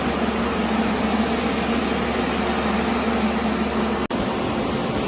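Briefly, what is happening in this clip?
Police water cannon truck running at close range: a steady engine hum under the rushing hiss of its water jet.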